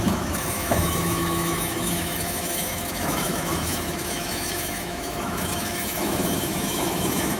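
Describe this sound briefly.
A hydraulic scrap-metal-chip briquetting machine and its chip conveyor running steadily. There is a constant scraping, rattling noise of metal shavings and machinery under a steady hum.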